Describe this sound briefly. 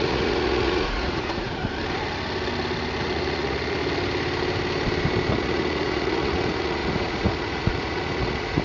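Triumph Thunderbird motorcycle engine running on a steady ride, with wind noise over the camera microphone and scattered short knocks.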